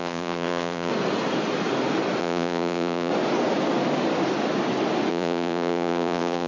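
Steady rushing background noise, even throughout, with no distinct calls or knocks.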